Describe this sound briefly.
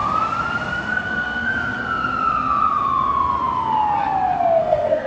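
A fire engine's engine runs as the truck pulls away.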